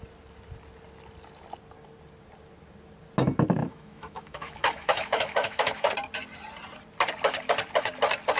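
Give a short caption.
A stainless wire whisk beats batter in an enamel bowl.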